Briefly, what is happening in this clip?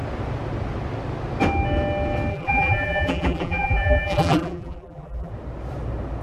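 JR East E531-series commuter train at a station stop.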